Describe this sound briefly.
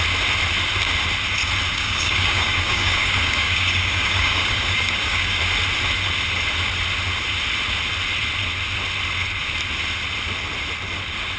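Wind rush and engine hum from a moving motorcycle, recorded by a camera on the bike.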